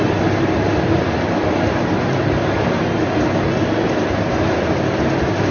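Spice paste bubbling and sizzling in a pan as it is cooked down until somewhat dry, a steady seething noise with a low hum underneath.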